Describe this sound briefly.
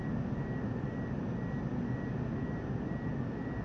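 Steady hum and rush of a Moscow metro train standing at an underground platform with its doors open, its onboard equipment running, and a faint pulsing high tone.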